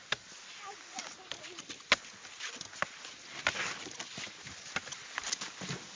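Cross-country skis sliding and scraping over snow, with scattered sharp clicks and knocks of ski poles planting and skis striking. The loudest click comes a little over one and a half seconds in.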